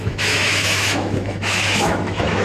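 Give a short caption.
Cardboard and foam packing scraping against each other as a boxed device is slid out of its carton: two long rubbing scrapes.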